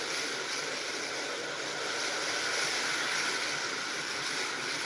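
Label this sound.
plastic bag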